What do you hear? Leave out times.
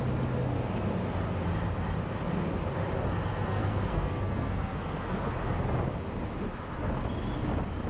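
Cabover Peterbilt 362's diesel engine pulling away under load.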